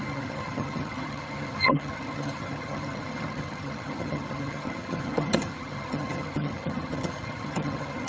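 Computer keyboard typing: irregular keystrokes clicking over a steady background hiss. One brief loud knock comes about one and a half seconds in, the loudest sound in the stretch.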